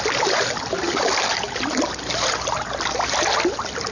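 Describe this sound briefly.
Legs in waders wading through floodwater.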